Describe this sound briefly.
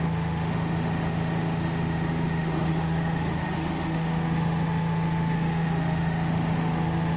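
Manitou TLB 740S backhoe loader's diesel engine idling steadily.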